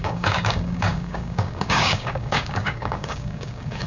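Paper trimmer cutting white cardstock: a string of clicks and taps as the paper is set against the rail, and short scraping rasps of the blade carriage being run along the track, the longest about two seconds in.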